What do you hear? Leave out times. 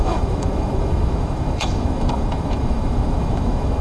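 Handling noise as a just-caught bass is unhooked and held up on a boat deck.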